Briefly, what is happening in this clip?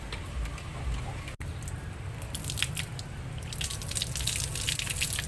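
Water splashing and dripping as a plastic dipper is scooped and poured over a bucket, over a steady low rumble.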